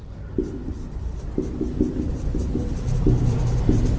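Marker pen writing on a whiteboard: a run of short strokes, each with a faint pitched squeak, as words are written.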